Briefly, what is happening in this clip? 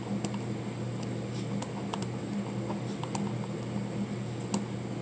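About six scattered, light clicks of computer keys pressed one at a time, irregularly spaced, over a faint steady room hum.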